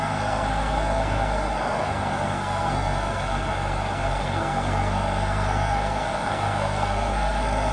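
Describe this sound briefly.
Tractor-driven wheat thresher running steadily during threshing, a continuous engine drone and machine hum.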